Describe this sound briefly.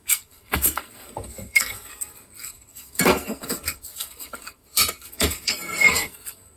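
Irregular sharp metallic clinks and knocks as a small flat-steel repair plate and a hand tool are worked against a steel bench vise, a few of them briefly rattling or ringing.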